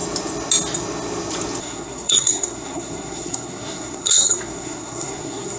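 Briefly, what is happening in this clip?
A ring of metal measuring spoons clinking as spoonfuls of cold water are scooped and poured into a bowl of ground shrimp and pork.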